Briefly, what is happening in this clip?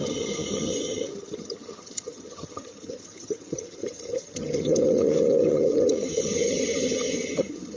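Scuba diver breathing underwater through a regulator.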